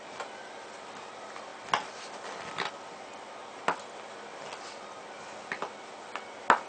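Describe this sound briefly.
A small dog pawing and mouthing a large toy ball: irregular sharp taps and clicks, about nine in all.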